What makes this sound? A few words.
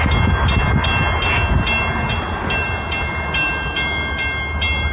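crossing bell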